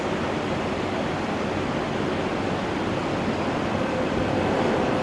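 Steady rushing noise on a metro station platform beside an MTR electric train standing with its doors open. A faint steady tone comes in about four seconds in.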